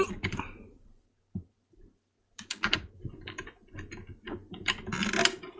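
Irregular plastic clicks, taps and rattling as a cable plug is fumbled at the socket on the back of a Sheikah Eye projection light and does not go in. There is a single knock about one and a half seconds in, then clusters of clicks that get denser toward the end.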